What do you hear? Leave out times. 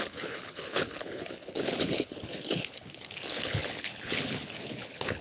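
Footsteps crunching and rustling through dry undergrowth: an irregular run of crackles, with a few sharper snaps scattered through.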